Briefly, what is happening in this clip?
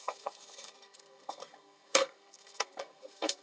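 Paper towel wiping and scrubbing the wet, soapy painted sheet-steel cover of a welding machine: soft, irregular rubbing, with sharp knocks of the loose metal panel on the table.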